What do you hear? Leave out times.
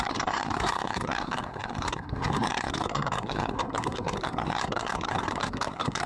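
Steady rushing noise of a bicycle in motion, with many small crackles running through it and no break.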